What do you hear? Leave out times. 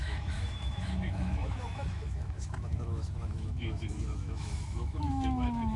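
Low, steady rumble of a passenger train moving off, heard from inside the carriage, with faint voices in the background.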